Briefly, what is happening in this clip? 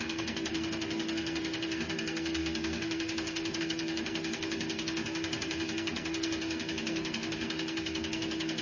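Fuel injector test bench running an engine idle simulation, six injectors pulsing into measuring cylinders.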